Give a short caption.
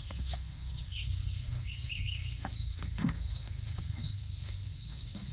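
A steady, high-pitched insect chorus, with sharp knocks and clicks scattered through the first two-thirds.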